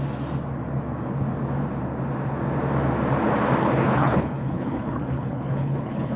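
Paint spray gun hissing in one pass that swells and cuts off suddenly about four and a half seconds in, over a steady low machine hum.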